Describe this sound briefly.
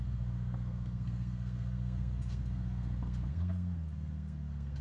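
Ferrari SF90 XX Stradale's twin-turbo V8 idling steadily, heard close behind the tailpipes.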